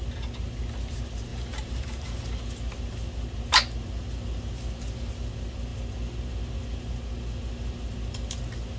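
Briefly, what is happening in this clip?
Screws being driven into a projector's sheet-metal chassis with a hand screwdriver: a few scattered sharp clicks.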